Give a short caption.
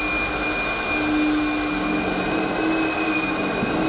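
Carpet extractor's vacuum motor running steadily as its wand is drawn over the carpet: a steady whine over a rushing hiss.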